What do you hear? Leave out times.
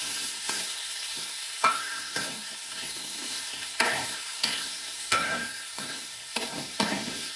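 Spiced pieces of beef skin sizzling steadily as they fry in a metal wok, while a metal spatula stirs them and clanks irregularly against the wok, some clanks ringing briefly.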